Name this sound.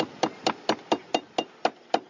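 hammer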